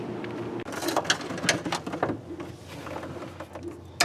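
Small metal hardware clinking and clicking as a bolt, washers and nut are fitted by hand onto an aluminium steering plate. The clinks cluster in the middle, with one sharp click near the end.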